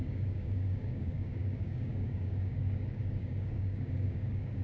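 Combine harvester running steadily under load while shelling corn, heard from inside the cab: a constant low drone with a faint high whine above it.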